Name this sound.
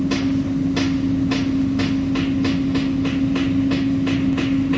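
truck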